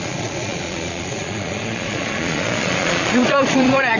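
Road traffic noise from the street below, a steady rushing that slowly grows louder as if a vehicle is approaching. A voice starts near the end.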